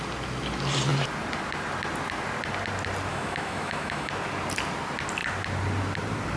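Typing on a smartphone's on-screen keyboard: about a dozen short, sharp clicks in quick, irregular runs, starting about one and a half seconds in.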